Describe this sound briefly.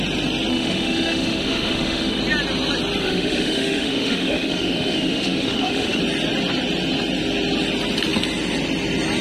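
JCB 3DX backhoe loader's diesel engine running steadily under load while the backhoe arm works.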